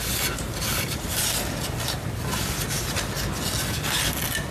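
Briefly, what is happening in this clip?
Microfiber cloth rubbing over a ceramic-coated forged carbon fiber trim piece as it is buffed, in faint, irregular strokes.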